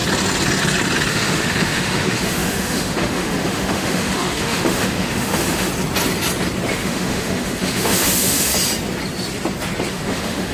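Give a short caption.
Passenger train running on the tracks, its wheels clicking over the rail joints with some squeal.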